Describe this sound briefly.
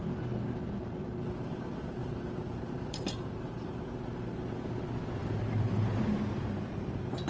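Steady mechanical hum in the background.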